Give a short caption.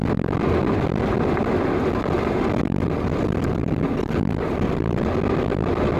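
Cab noise of a Toyota Land Cruiser driving a dirt and gravel road at about 50 to 70 km/h: a steady rumble of tyres and engine with a few light ticks, played back at double speed.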